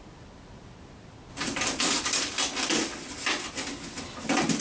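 Thin, wrinkled titanium-foil stovepipe crinkling and crackling as it is handled, a quick run of sharp rustles and clicks that starts about one and a half seconds in.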